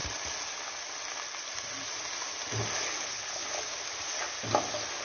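Raw rice sizzling as it hits hot pork fat in an aluminium pot and is stirred through, with a couple of light knocks.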